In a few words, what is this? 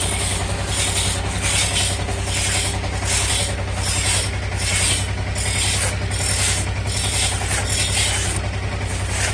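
hand saw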